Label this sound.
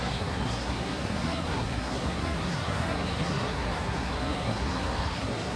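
birds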